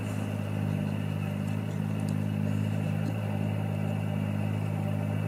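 A steady, low, engine-like hum that holds one pitch throughout, with a few faint ticks.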